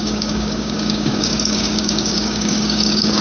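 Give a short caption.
Frozen samosas frying gently in vegetable oil in a stainless saucepan.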